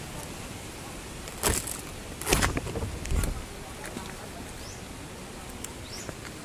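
Footsteps on stony garden soil and leaves brushing past, with a few louder rustles about one and a half to three seconds in.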